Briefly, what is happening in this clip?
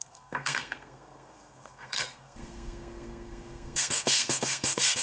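Small clicks and taps of watch parts and crystals being handled with gloved fingers.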